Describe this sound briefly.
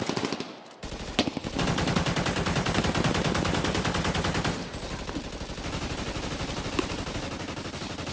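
Heavy automatic gunfire.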